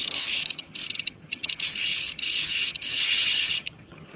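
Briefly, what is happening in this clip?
Fly reel's click-and-pawl drag clicking rapidly as line runs through the reel.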